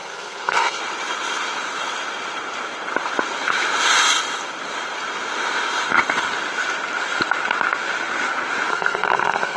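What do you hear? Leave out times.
Sea water rushing and splashing past the bow of a sailing ship under way, with a steady rushing noise and scattered sharp knocks.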